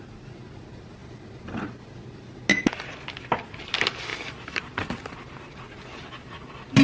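Scattered clicks and light knocks as a container of eight-treasure rice is handled and squeezed over a ceramic plate to unmold it, with a louder knock near the end.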